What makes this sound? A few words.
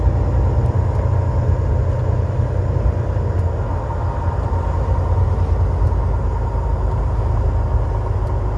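truck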